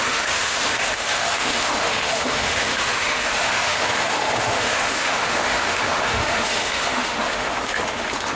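Semolina, egg and milk batter poured into hot ghee and melted sugar in a frying pan, sizzling and bubbling steadily.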